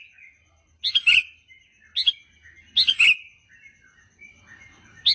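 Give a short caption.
Sooty-headed bulbul (kutilang) calling.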